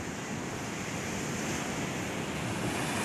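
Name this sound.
ocean waves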